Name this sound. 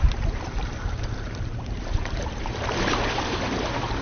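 water splash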